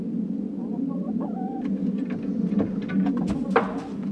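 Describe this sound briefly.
Domestic hens clucking.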